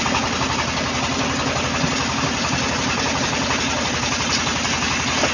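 Homemade band sawmill running steadily, its drive going with a fast, even low beat while the blade turns between cuts of teak.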